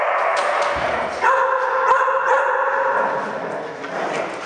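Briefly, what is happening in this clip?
Several dogs barking and yipping almost without a break during rough play, the barks echoing in a room with hard walls and floor.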